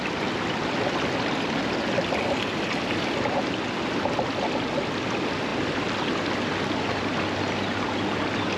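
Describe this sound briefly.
River water rushing steadily past, with a few faint short knocks through it.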